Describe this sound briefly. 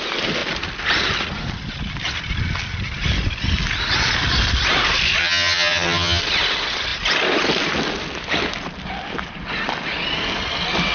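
Traxxas X-Maxx RC monster truck's brushless electric motor whining up and down in pitch as it is driven hard, over a steady noise of its tires on loose gravel and dirt.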